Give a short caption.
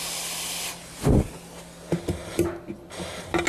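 Hot air rework station blowing a steady hiss onto an iPhone 6 logic board, reflowing the solder of a new backlight coil.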